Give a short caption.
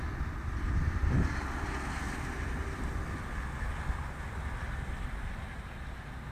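Strong wind gusting through forest trees, with low rumbling buffeting on the microphone.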